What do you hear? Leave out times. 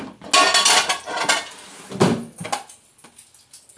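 Ceramic plates clattering, knocking and scraping as they are hand-washed at a stainless steel sink.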